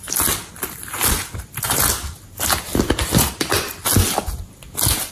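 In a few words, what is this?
slime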